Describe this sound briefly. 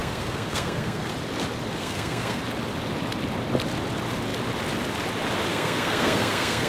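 Choppy inlet water and surf rushing steadily as a motor yacht pushes through the waves, with wind buffeting the microphone.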